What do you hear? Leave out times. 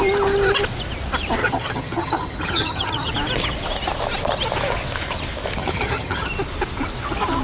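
A small flock of backyard chickens clucking and calling as they forage in grass for scattered black soldier fly larvae.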